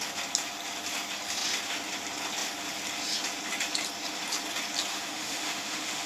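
Hand mixing rice and chicken curry on a plate and chewing: faint scattered soft clicks over a steady background hum.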